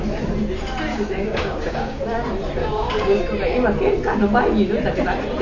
chome shinjuku, tokyo - coffe bar, ladies, chat